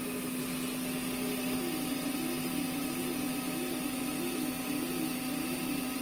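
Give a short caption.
Deebot robot vacuum running on carpet.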